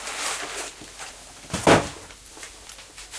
Cardboard Box Wrapping Paper Open Close
Bag, Box, Cardboard, Floor, Paper, Place, Plastic, Unboxing, Wrapping